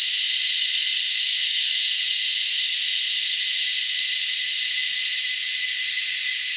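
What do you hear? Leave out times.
Cicadas singing in a dense chorus: a loud, unbroken high buzzing hiss with one clear steady note running through it, swelling and easing slightly but never stopping.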